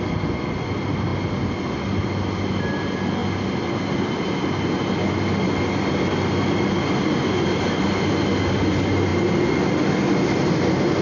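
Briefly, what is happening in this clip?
CAF metro train arriving at an underground station: a steady rumble of wheels on rails with a few thin, steady high tones over it, growing louder as the cars run along the platform.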